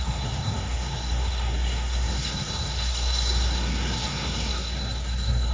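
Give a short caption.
Steam locomotive working slowly under heavy load.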